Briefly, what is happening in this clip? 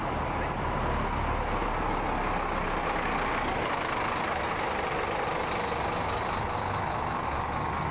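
Bus engine running steadily.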